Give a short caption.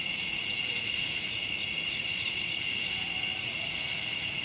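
Night chorus of crickets trilling steadily and without a break.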